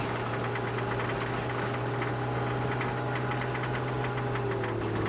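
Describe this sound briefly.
Off-road race vehicle's engine running hard over a gravel road, heard from inside the cab. Early on there is a clatter of rattles.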